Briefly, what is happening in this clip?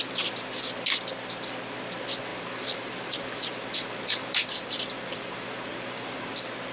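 A deck of tarot cards being shuffled by hand.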